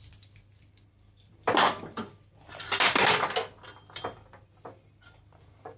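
Loose steel parts of a dismantled t-shirt heat press being handled: light clicks, a sudden clatter about one and a half seconds in, a run of metal clinks and knocks around two and a half to three and a half seconds in, then a few lighter clicks.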